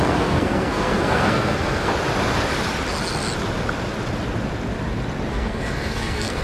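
Wind buffeting the microphone over the steady wash of waves against a rock breakwall.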